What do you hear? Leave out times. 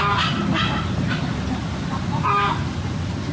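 Chickens clucking.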